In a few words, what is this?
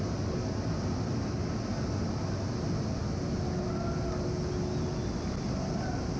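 waterfall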